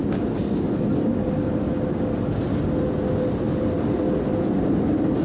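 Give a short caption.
Trieste–Opicina metre-gauge tramcar running, heard from inside the passenger cabin: a continuous rumble of wheels and running gear, slowly growing louder.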